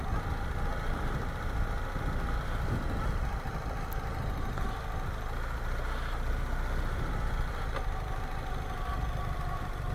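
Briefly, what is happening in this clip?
BMW R 1300GS motorcycle's boxer-twin engine running steadily under way.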